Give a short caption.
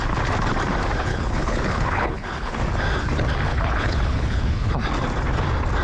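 Mountain bike descending a dirt trail at speed: wind buffeting the camera's microphone.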